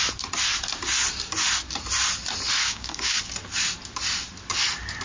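Hand-pumped spray bottle misting water onto a cockatoo for a bath, with short hissing squirts at about two a second.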